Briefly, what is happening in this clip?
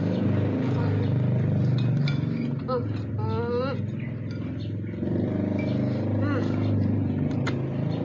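Two people eating noodles from bowls: spoons clink against the bowls, with chewing and a few short wavering hums of enjoyment.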